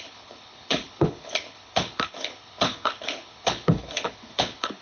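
A Nerf Negotiator blaster being fired rapidly at foam darts' worth of shots: an irregular run of sharp clacks and pops, about three or four a second, some with a dull thud.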